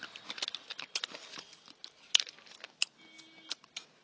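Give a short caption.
Close-miked chewing and crunching of edible clay and chalk sticks: a dense run of crisp crackles and snaps.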